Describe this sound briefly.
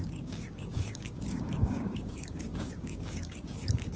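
A cat licking its paw while washing its face: quick, faint, wet tongue clicks that come in runs with short pauses between them.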